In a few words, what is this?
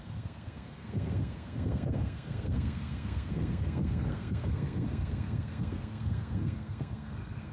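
wind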